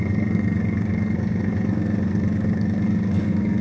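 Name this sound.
vacuum pump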